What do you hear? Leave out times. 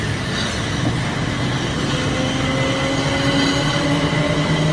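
Southern Class 377 Electrostar electric multiple unit pulling away past the platform, its traction motors whining steadily up in pitch as it gathers speed, over wheel and rail noise.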